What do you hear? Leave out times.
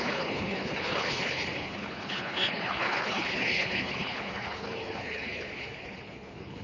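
Steady roadside highway traffic, with trucks and motorbikes passing and swelling and easing as they go by, and wind on the microphone.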